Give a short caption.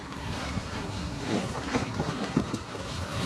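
Shallow lake water splashing and lapping around a kayak being towed by someone wading, with scattered small splashes.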